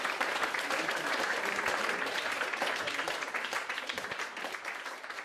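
Theatre audience applauding, many hands clapping, fading out over the last two seconds.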